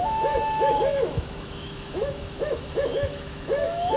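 An owl hooting in repeated calls: quick runs of short hoots that rise and fall, twice joined by a longer, higher steady note.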